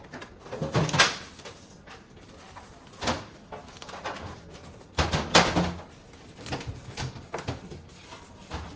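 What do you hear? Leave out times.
Unpacking and handling noise: irregular clicks and rustles of a cardboard box being opened and a monitor pulled from its plastic bag and foam packing, with a few louder knocks as parts are handled and set down.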